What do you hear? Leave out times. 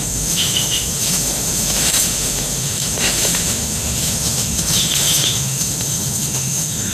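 A young bull grazing, cropping and chewing leafy grass with irregular ripping and crunching sounds, over a steady high insect drone.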